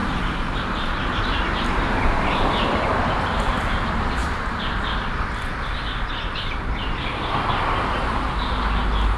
銅鑼鄉尖豐公路, Miaoli County - Bird call
A small temple next to the road, Under the tree, Bird call, traffic sound, Binaural recordings, Sony PCM D100+ Soundman OKM II